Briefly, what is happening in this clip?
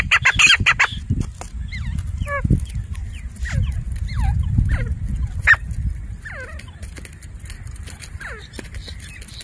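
Grey francolin calling.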